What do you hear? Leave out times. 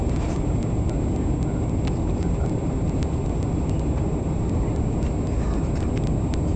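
Steady low rumble of an airliner cabin in flight, engine and airflow noise heard through the fuselage during the descent.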